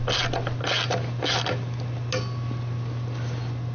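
Socket ratchet with a deep socket clicking in several short strokes as self-locking nuts are run down and tightened, ending in one sharp metallic click a little past two seconds in.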